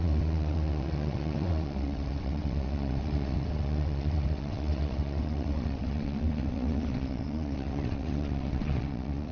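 Scania L94UB Wright Solar single-deck bus's diesel engine being driven hard, heard from inside the rear of the passenger cabin. The engine note is steady and loud, shifts about one and a half seconds in, and settles on a new steady tone around five and a half seconds in.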